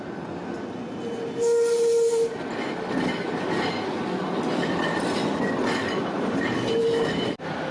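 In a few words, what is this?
tram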